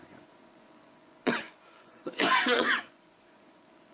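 A man coughing: one short cough about one and a half seconds in, then a louder, longer cough just under a second later.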